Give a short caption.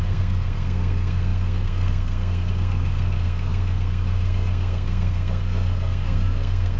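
Pickup truck engine idling steadily with a low, even hum.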